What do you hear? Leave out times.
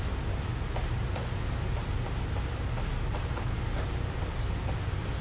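Stylus pen scratching on a Wacom graphics tablet in short, light strokes one after another, over a steady low hum.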